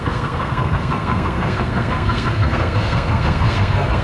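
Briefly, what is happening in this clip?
Steam train approaching and growing steadily louder.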